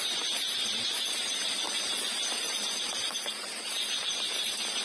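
Night insects chirping steadily in a high, pulsing drone, with a few light clicks of tableware as plates and cups are handled.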